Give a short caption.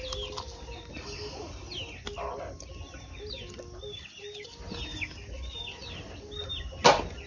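Many birds chirping in short, quick, high calls.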